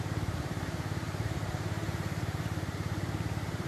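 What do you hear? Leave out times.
An engine idling steadily, a low, even hum, while traffic waits at the closed level crossing.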